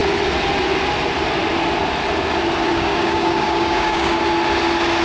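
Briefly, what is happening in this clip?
Airbus A310's twin jet engines running as the airliner taxis onto the runway for takeoff: a steady whine over a broad rush.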